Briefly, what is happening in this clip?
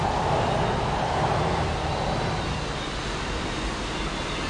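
City street noise under an elevated railway.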